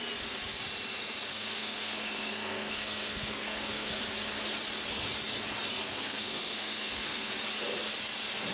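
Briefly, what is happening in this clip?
Kärcher K2 electric pressure washer running, its water jet spraying with a loud, steady hiss over the hum of the motor and pump.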